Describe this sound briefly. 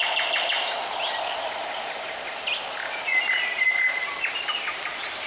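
Several songbirds singing and chirping in short scattered phrases over faint steady background noise.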